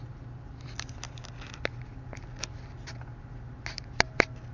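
Scattered light clicks and taps of hands handling hard plastic, with two sharp clicks close together near the end, over a steady low hum.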